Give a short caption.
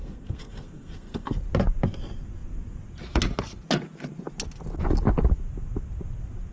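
Irregular metal clinks, clicks and knocks of hand tools and parts being handled during engine repair work, coming in clusters with short pauses between them.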